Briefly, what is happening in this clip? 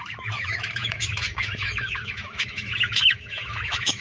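Budgerigars chattering: a constant stream of warbles, chirps and sharp squawks with no pause.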